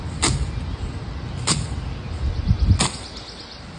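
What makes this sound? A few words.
tree branch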